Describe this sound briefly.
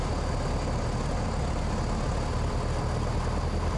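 Single-engine propeller aircraft's engine and propeller heard from inside the cockpit on final approach: a steady, loud drone.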